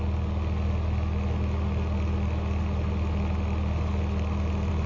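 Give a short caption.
A steady low droning hum with a few fixed low tones.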